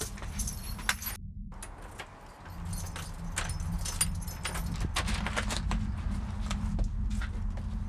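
Keys jangling with many small metallic clicks as a front-door lock is worked, over a steady low rumble.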